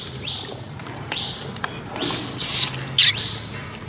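High-pitched animal calls: a few short rising chirps, with two louder shrill calls about two and a half and three seconds in.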